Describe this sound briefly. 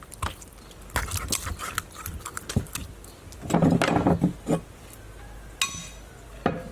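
Kitchen knife chopping a snakehead fish into steaks on a wooden cutting board: irregular sharp knocks of the blade through the fish onto the board.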